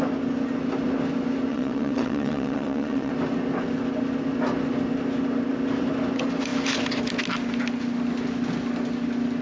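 Steady hum of a running electric motor and fan, with a few sharp handling clicks about six and a half seconds in.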